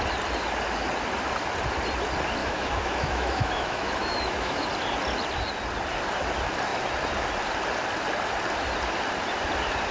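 Wind blowing steadily, an even rushing hiss, with low gusts buffeting the microphone near the start.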